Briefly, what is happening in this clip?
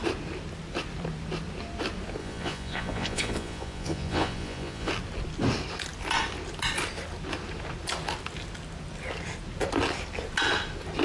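Close-up eating sounds: chewing and crunching of stir-fried broccoli, shrimp and fried chilies, with a metal spoon clinking and scraping on the plate.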